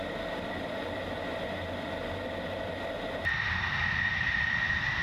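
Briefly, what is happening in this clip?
F-16 Fighting Falcon jet engine on the runway.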